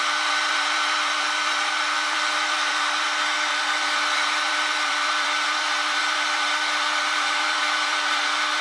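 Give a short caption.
Electric heat gun switched on.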